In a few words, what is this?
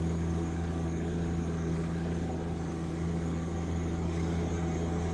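tractor engine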